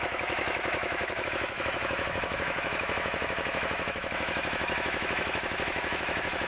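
Kamco power tiller's single-cylinder diesel engine running steadily, with a fast, even knocking beat.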